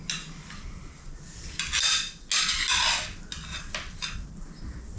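Metal spoons scraping and clinking against metal plates of food, with a few louder clatters about two to three seconds in.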